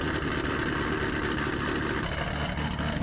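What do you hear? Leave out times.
Electric heat gun running steadily, its fan blowing with a low motor hum.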